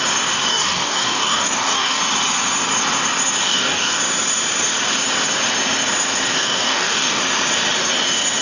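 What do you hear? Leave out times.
Two Rolls-Royce Avon turbojets of an English Electric Lightning F.6 running on the ground: a steady high whine over a broad rushing roar.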